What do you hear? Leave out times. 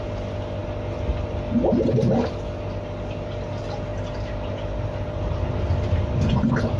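Water running steadily through a hose during an aquarium water change, over a constant low hum.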